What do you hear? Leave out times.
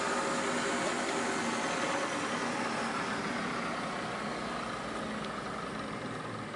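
Stehle saw-spindle moulder switched on.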